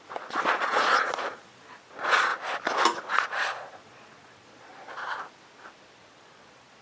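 Three short bursts of scratchy, scraping noise, the last and weakest about five seconds in.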